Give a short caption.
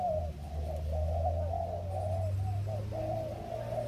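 Spotted dove cooing over and over, rolling coos that follow each other with only short breaks: a caged decoy dove calling.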